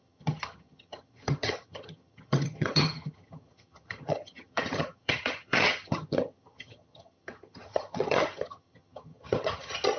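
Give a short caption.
Hands opening an Upper Deck The Cup hockey card box. Its cardboard packaging rustles and scrapes in short irregular bursts, with knocks as the box and its metal tin are handled and set down.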